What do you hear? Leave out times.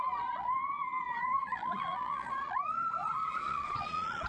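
A group of riders screaming together in long, high-pitched overlapping screams as they speed down a water slide.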